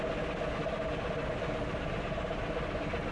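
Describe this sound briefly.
Steady low rumble and multi-tone hum from a large bulk carrier's engine and machinery as the ship sails past.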